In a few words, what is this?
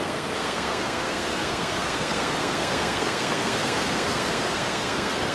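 noise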